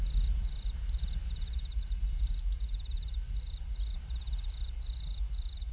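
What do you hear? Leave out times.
Empty container flat wagons of a freight train rolling over the rails.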